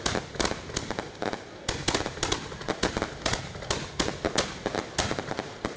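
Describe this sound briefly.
Fireworks launched from ground racks a few metres away.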